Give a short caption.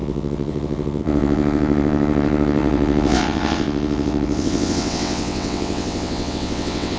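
A single-cylinder diesel engine driving a sawmill's circular saw, running steadily with a fast, even thumping.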